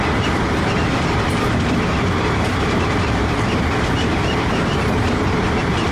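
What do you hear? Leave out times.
Keikyu New 1000 series electric train running along the line, heard from inside the driver's cab: a steady rumble of wheels on the track with no breaks or sudden events.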